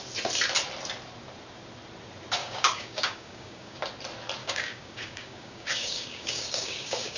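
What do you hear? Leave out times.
A kitten's paws and claws skittering and scratching on a painted floor mat as she dashes and pounces. The sound comes as quick runs of small clicks in about four spells, with short pauses between.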